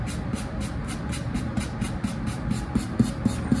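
Paintbrush bristles scrubbing back and forth on a foam board in quick, even scratchy strokes, about five a second, working a thin black paint wash into the surface.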